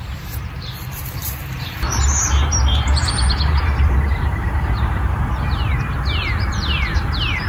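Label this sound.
bird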